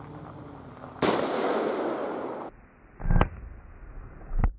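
Dan Wesson Supermag revolver in .357 Remington Maximum firing. One loud shot comes a little over a second in and trails off over about a second and a half. Then two duller, heavier bangs follow about a second and a half apart near the end.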